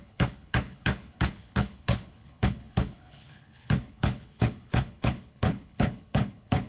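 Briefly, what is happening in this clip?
The flat of a steel cleaver slaps bagged cucumbers against a wooden chopping block, smashing them so they crack open.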